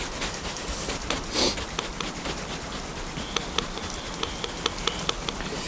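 A centrepin fishing reel ticking as it turns while the float trots down, light clicks at about four to five a second starting about one and a half seconds in. A steady rush of flowing river water runs underneath.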